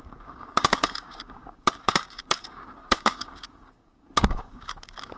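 Volley of shotgun fire from several guns in the blind: many sharp shots in quick succession, some overlapping, in three or four clusters.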